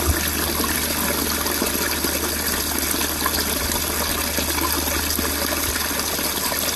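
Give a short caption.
Small woodland stream spilling over a rock step in a tiny waterfall: a steady splashing trickle of water into a shallow pool.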